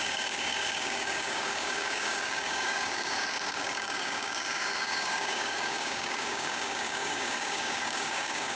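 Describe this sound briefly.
A few light clicks of the gouge and jig being handled.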